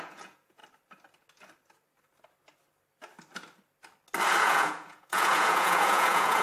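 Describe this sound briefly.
Countertop electric blender: clicks and knocks as the plastic lid is pressed on and the jar is seated on the motor base.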